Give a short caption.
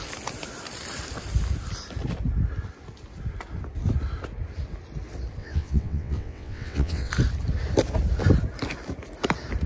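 Irregular footsteps and rustling as someone climbs through dry grass and over rock, with scattered sharp clicks of boots or gear.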